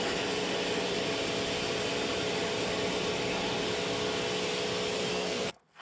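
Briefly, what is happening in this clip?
Stanley SXP-V22 2.2 kW electric pressure washer running: a steady motor-and-pump hum under the hiss of the high-pressure jet blasting mud off a car's side.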